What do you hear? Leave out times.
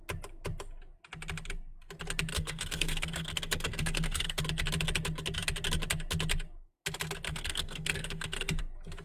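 Fast typing on a computer keyboard: rapid runs of keystrokes broken by two short pauses.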